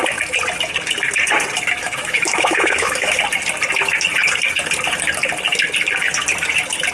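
Water splashing and churning around a small plastic-bottle boat whose electric motor drives a propeller through it.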